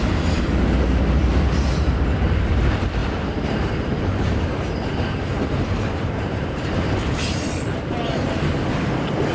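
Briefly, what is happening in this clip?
CN diesel locomotives hauling a double-stack container train across a steel trestle bridge.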